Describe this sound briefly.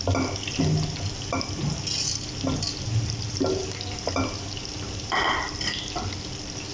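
Chopped garlic sizzling steadily in a little oil in a non-stick wok, with irregular clicks and knocks from a silicone spatula scraping and tapping the pan as it is stirred.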